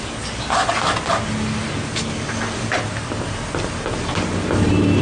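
Oil-paint brush dabbing and stroking on a stretched canvas: scattered soft taps, several a few seconds apart, over a low steady hum.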